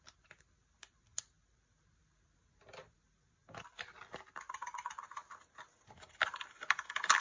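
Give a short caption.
Small plastic toy parts clicking as they are handled.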